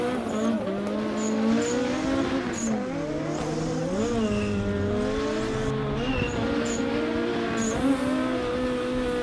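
Engine sound, a steady drone whose pitch rises briefly several times as if the throttle is blipped, under short high tyre squeaks from RC drift cars sliding.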